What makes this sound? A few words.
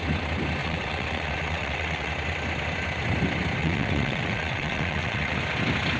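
traffic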